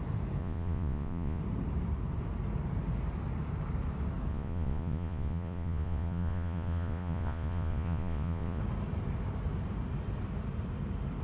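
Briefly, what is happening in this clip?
Diesel engine of heavy earthmoving machinery running steadily, a dense low engine noise without pause.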